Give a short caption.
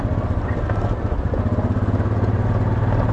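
Quad bike engine running under load.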